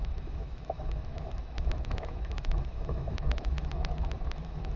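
Wind rumbling on the camera microphone as a pedal-drive kayak moves across open water, with scattered light clicks.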